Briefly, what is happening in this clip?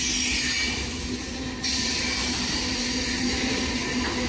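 Freight cars of a long mixed freight train rolling past close by: a steady rumble of steel wheels on rail, with thin squeals from the wheels coming and going. The noise dips briefly a few times.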